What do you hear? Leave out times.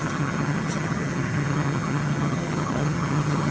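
Steady city street traffic: cars passing on the road, with a low engine hum underneath.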